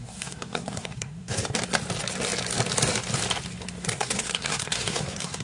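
Clear plastic fish shipping bag crinkling and rustling as it is handled. A few scattered crackles at first turn to dense crinkling from about one and a half seconds in.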